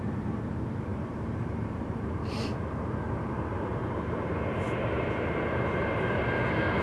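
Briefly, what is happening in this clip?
Low-flying airplane approaching overhead, its engine noise growing steadily louder.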